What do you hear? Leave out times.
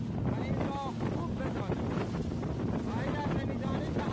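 Speedboat running at speed through choppy water, its engine and the hull's rush of spray mixed with heavy wind buffeting on the microphone.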